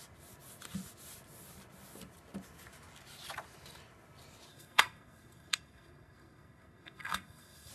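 Baryta photographic paper and a cardboard guide being handled on a table as the paper's edges are creased up: soft rubbing and sliding with a few sharp paper taps and crackles, the loudest about four and a half seconds in.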